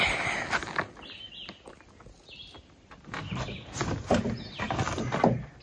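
Footsteps crunching and thudding on a rocky dirt trail, with the rustle of a backpack and a canoe carried on the shoulders. A few short bird chirps come through in the quieter middle.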